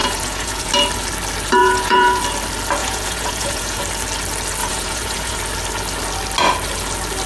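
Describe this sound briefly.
Onion-tomato masala frying in oil in a pot, a steady sizzle, with the dry spices just added; a spoon stirring it clinks against the pot a few times.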